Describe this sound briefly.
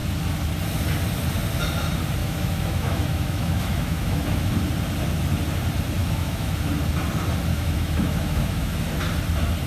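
Commercial kitchen background: a steady low mechanical hum.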